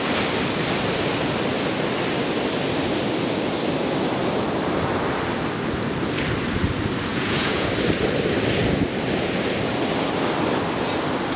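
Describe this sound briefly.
Ocean surf breaking and washing up a sandy beach, a steady rush of waves, with wind buffeting the microphone.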